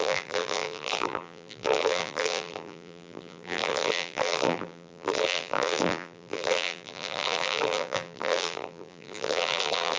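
Close-up handling noise: crinkling and rustling as a hand works an object right at the microphone, in a string of short bursts, then a longer continuous stretch near the end.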